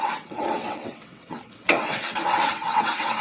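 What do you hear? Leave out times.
A spatula scraping and stirring a thick onion-ginger-garlic spice paste around a hot kadai.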